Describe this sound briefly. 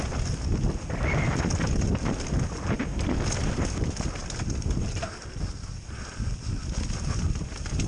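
Mountain bike descending a rough dirt trail at speed: wind buffeting a helmet-mounted camera over tyre noise, with a constant stream of knocks and rattles from the bike over the rough ground.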